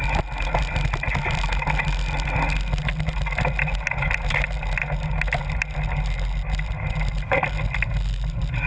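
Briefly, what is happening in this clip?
Riding noise from a camera mounted on a bike rolling fast down a dirt trail: steady wind rumble on the microphone, with the tyres and frame rattling over the bumpy ground.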